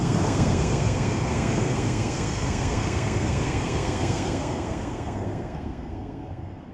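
E2 series Shinkansen passing through a station at speed without stopping: a loud rushing noise that starts suddenly, holds for about five seconds, then fades away as the train recedes.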